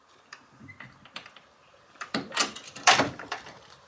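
Metal catches on a horsebox's rear door being unfastened: a few light clicks, then a cluster of louder clanks and rattles from just past two seconds in, the loudest about three seconds in.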